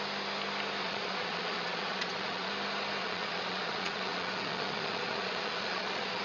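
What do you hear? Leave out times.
Steady flight-deck noise of an Airbus A330 in the climb: an even rush of air with a low steady hum beneath it.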